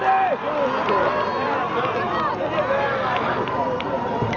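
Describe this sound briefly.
Several voices of rugby players and onlookers shouting and calling across an open field, in short overlapping shouts.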